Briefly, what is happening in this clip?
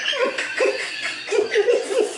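Two women laughing hard in two bouts.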